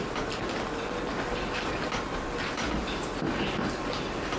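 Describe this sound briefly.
Metal spoon clinking against a small ceramic bowl, with soft chewing and mouth clicks in between.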